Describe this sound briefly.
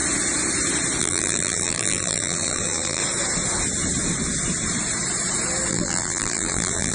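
Fire engine's water pump running steadily, a constant mechanical rush with a high whine.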